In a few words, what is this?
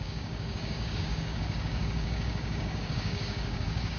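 lorry engine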